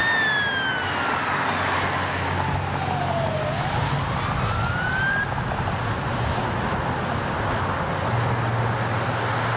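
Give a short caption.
Emergency vehicle siren wailing.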